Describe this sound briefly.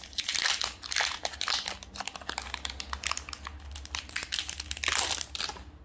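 Foil wrapper of a Magic.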